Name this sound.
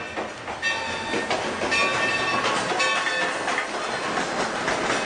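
steam train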